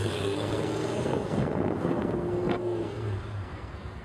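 Corvette Z06's 7.0-litre V8, breathing through long-tube headers, an X-pipe and a Corsa Sport catback, pulling hard under acceleration with its pitch dipping and climbing again. About three seconds in it lets off and the sound drops back to a lower drone.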